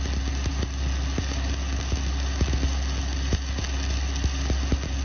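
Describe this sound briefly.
Stick-welding arc of a 7018 electrode burning on a vertical joint: a steady crackling hiss, with a steady low hum underneath.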